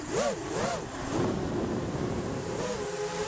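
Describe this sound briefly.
FPV quadcopter's brushless motors whining, the pitch swinging up and down rapidly with each burst of throttle, over rushing wind and prop wash.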